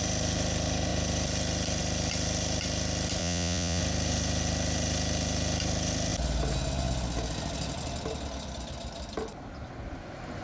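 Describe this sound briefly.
Motor engines running steadily, the sound changing abruptly several times from shot to shot.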